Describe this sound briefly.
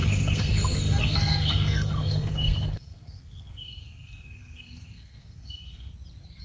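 Birds chirping and singing over a low steady rumble.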